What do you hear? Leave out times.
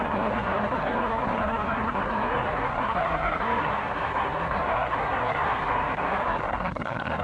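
Nissan R90CK's 3.5-litre twin-turbo V8, running with both wastegates stuck shut, heard from inside the cockpit at full throttle. It climbs in pitch through the gears.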